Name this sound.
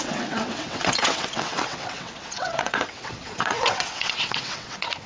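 dog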